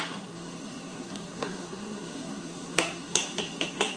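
Hard plastic toy figure tapped down on a granite countertop: one sharp tap at the start, a faint one after about a second and a half, then a quick run of about five light taps near the end as the figure is hopped across the counter.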